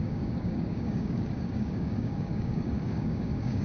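Steady low rumble of cabin noise inside an Airbus A350 in the climb after takeoff: the roar of its Rolls-Royce Trent XWB turbofans and the airflow over the fuselage, with a faint steady tone above it.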